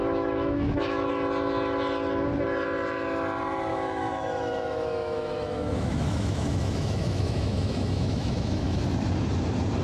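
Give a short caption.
A BNSF GE ET44C4 diesel locomotive approaches, its engine and rumble growing louder.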